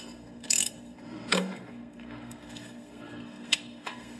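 Socket ratchet clicking in two short bursts as it is swung back and forth to loosen an engine oil drain plug, then a single knock about one and a half seconds in and a sharp tick near the end.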